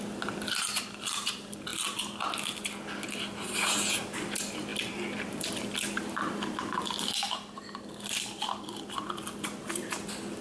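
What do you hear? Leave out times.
Close-up eating sounds: chewing and biting on king crab meat, with sharp crackles and clicks as the crab leg shell is snapped and pulled apart by hand. A steady low hum runs underneath.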